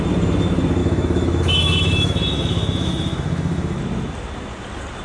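A car's engine running close by, a low steady hum that fades out about four seconds in. A brief high-pitched tone sounds about one and a half seconds in.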